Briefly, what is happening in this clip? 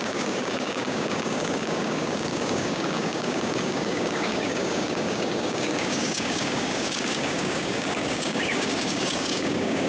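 Steady rain falling, an even hiss and patter.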